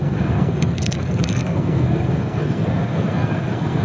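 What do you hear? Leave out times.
Steady road noise of a car driving.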